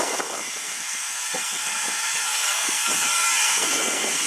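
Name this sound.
hose water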